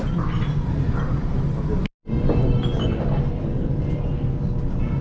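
Teppanyaki restaurant room noise: a steady low rumble with faint clinks of dishes and glasses and distant voices. The sound cuts out completely for a moment about two seconds in.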